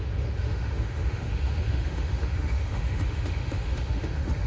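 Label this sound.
train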